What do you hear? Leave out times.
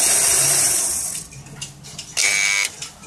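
Märklin 3046 BR 150 X model steam locomotive running on a roller test stand for its final test after cleaning and oiling: a steady whir of its motor and gearing with the wheels spinning on the rollers.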